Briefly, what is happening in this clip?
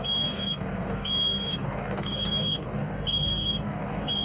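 Telehandler engine running steadily.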